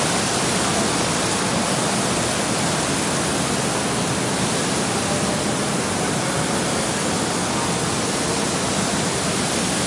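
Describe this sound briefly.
Water jets and spouts pouring and splashing steadily into pools, a continuous rushing with no breaks.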